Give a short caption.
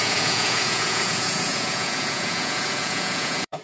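Toyota 4A-FE 16-valve inline-four idling with a steady hiss of air from a vacuum leak that has not yet been found.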